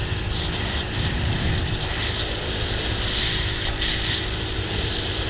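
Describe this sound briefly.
Motor scooter cruising at steady speed, its engine drone mixed with road and wind noise.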